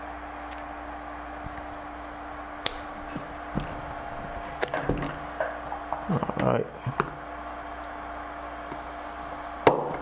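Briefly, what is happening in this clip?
Scattered clicks and knocks from a bicycle pump's head and an inflation needle being fitted to a basketball, over a steady hum.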